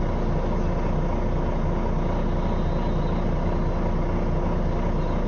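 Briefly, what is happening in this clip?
Dublin Bus GT-class double-decker heard from inside.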